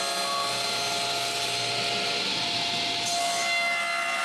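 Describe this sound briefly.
A woodworking machine running steadily.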